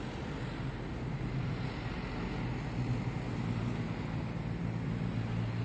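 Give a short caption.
Distant city traffic noise.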